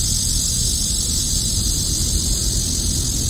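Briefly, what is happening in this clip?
Outdoor ambience: a steady high-pitched insect chorus over a low rumble.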